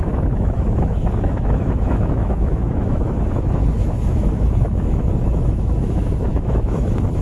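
Wind buffeting the microphone on the open deck of a ship underway, a steady low rushing noise with the ship's rumble and water sounds beneath it.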